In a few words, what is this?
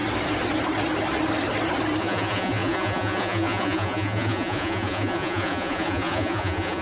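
water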